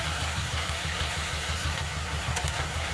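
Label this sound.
hum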